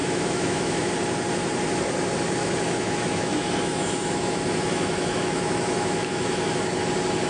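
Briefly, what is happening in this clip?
CNC plasma tube cutting machine.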